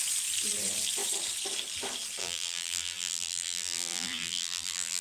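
Brinjal (eggplant) pieces sizzling as they fry in hot oil in a pan, a steady hiss.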